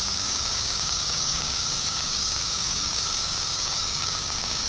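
Cicadas droning steadily with a high-pitched buzz.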